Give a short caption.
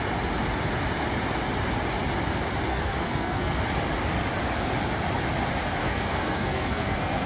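Gullfoss, a large two-tier waterfall, rushing steadily: an even, unbroken noise of falling water.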